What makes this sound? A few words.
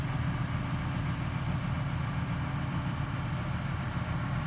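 straddle carrier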